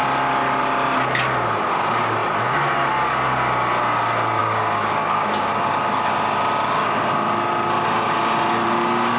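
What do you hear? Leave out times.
Ford Fiesta rallycross car's engine heard from inside the cockpit while lapping a race track, revving up through the gears and falling back in pitch on each lift or gear change.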